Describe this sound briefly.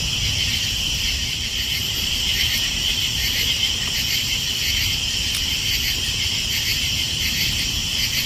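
Crickets chirping in a steady, unbroken night chorus.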